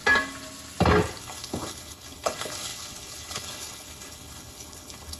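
Chicken andouille sausage sizzling in olive oil in a frying pan, with a utensil knocking against the pan three times as it is stirred and scooped, the loudest knock about half a second in.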